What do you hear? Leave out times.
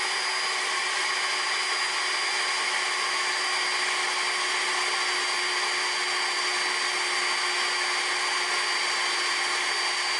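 Corded electric drill running steadily, spinning a thin metal rod in its chuck as a makeshift lathe while a hand-held file scrapes against the turning rod.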